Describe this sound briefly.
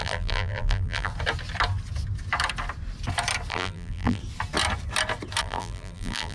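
Ratchet and socket extension clicking and clinking against metal engine parts.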